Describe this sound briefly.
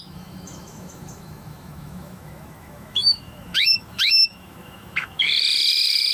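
Domestic canary singing: a held whistle.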